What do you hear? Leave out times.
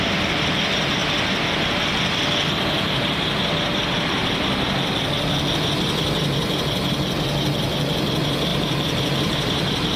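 Snack extrusion production line running: a loud, steady mechanical whir with a strong high hiss and faint humming tones.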